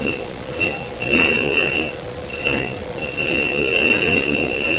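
Brass nut spinning freely down a long 8 mm lead screw with a 2 mm pitch, a thin high metallic whirring ring. It comes in short spurts at first, then runs steadily from about three seconds in.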